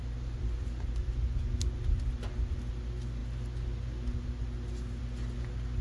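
Rocket stove burning corn cobs under a pot of water: a steady low rumble from the fire, with scattered small crackles and ticks, the sharpest about one and a half seconds in.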